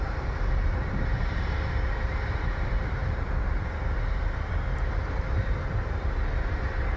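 Steady rumble of heavy construction machinery running at a building site, with a faint constant hum and no distinct knocks or pauses.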